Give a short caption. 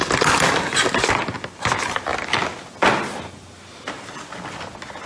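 Cardboard door of a Lindt advent calendar being pried and torn open.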